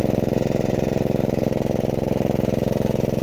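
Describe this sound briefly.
Small engine-driven water pump running steadily, pumping water out through its blue hose.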